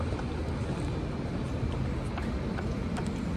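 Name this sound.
footsteps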